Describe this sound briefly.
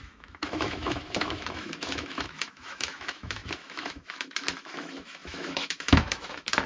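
Handling noise from a homemade retractable cord reel built from a vacuum cleaner's cable reel in a PVC pipe drum: the rubber power cord is pulled out and fed back in, rustling and sliding, with irregular clicks and knocks of the plug and drum on a wooden bench.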